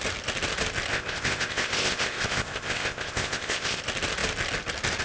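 Clear plastic bag crinkling as it is handled and pulled open, a rapid run of sharp crackles that stops near the end.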